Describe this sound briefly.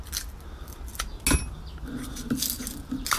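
A small screwdriver prying and scraping at a copper transformer winding from a microwave oven, working off its terminals and cardboard insulation: irregular sharp clicks and scrapes with light tearing.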